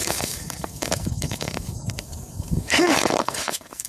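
Dry straw stubble crackling and crunching as it is disturbed, a run of small sharp crackles. About three seconds in comes a short, loud vocal sound from the person.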